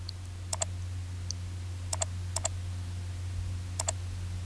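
Computer mouse button clicking four times, each a quick press-and-release double click, over a steady low hum.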